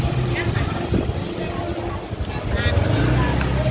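Motor scooter engines running as two scooters ride slowly past close by, with scattered voices in the background. The engine hum grows louder about three seconds in.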